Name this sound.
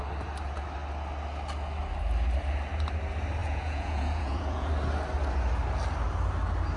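dozer engine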